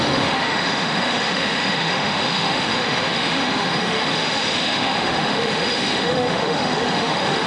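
Boeing F/A-18 Super Hornet's twin jet engines running steadily on the ground: a continuous rush with a high, steady whine over it.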